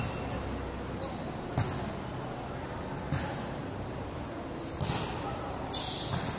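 Volleyball rally: a series of sharp slaps of hands and arms hitting the ball, about five strikes roughly a second and a half apart, echoing under a covered court. Players and spectators chatter in the background.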